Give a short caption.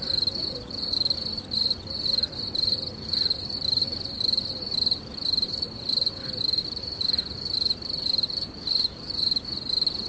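Crickets chirping in a steady, even rhythm of high pulses that runs on without a break.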